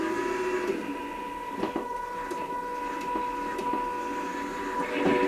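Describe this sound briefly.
Small electric gear motors of a wheeled robot whirring as it drives, stops and turns, their pitch rising and falling with each change of speed, over a steady high whine.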